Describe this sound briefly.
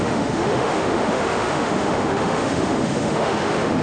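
Freefall wind rushing over a skydiver's helmet-mounted camera microphone, loud and steady.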